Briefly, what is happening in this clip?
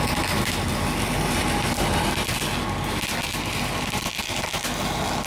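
A sharp hobby knife cutting through the laminating film and foam of a model aircraft wing to free the aileron, heard as scattered crackling and tearing scrapes in several short stretches over a steady faint hum.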